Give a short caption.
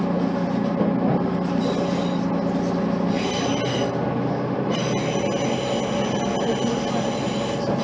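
Onboard sound of a Class 185 diesel multiple unit under way: the steady hum of its underfloor diesel engine and transmission, with wheel and rail noise and a few sharp clicks.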